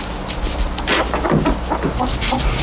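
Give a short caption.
Chickens clucking faintly, a scatter of many short, separate calls.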